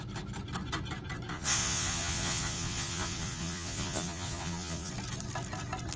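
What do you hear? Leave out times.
Wire whisk stirring hot milk and butter in a metal saucepan, its wires clicking and scraping against the pan in quick strokes.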